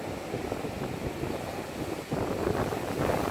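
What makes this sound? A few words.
ocean waves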